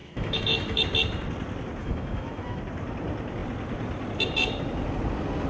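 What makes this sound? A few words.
traffic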